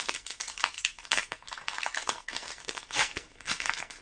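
Foil wrapper of a Pokémon Celebrations booster pack crinkling in quick, irregular crackles as it is handled and torn open by hand.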